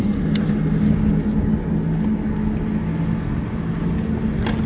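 A steady low engine hum, a motor running with two low pitches that alternate, over a constant rumble. Two faint clicks, one about half a second in and one near the end.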